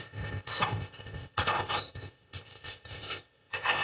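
Metal spatula scraping against a nonstick tawa as a slice of toasting bread is worked loose and turned, a series of short scrapes spaced roughly a second apart.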